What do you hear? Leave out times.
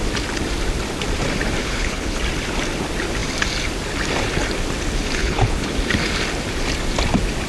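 Kayak paddling.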